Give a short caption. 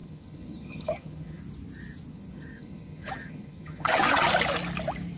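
A hooked fish thrashing and splashing at the water's surface. There are three short splashes.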